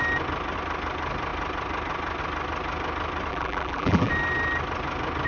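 Vehicle engine running steadily, with a short high reversing-alarm beep three times: near the start, about four seconds in, and near the end. A brief knock about three and a half seconds in.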